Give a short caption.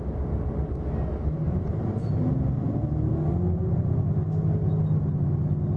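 Nova LFS city bus's Cummins ISL9 inline-six diesel and Allison B400R automatic transmission, heard from inside the cabin. The bus idles.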